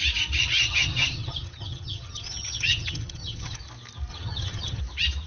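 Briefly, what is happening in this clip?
Young zebra doves fluttering their wings in repeated quick bursts as they jostle to feed from a hand-held feeder. A few short high squeaks come in between.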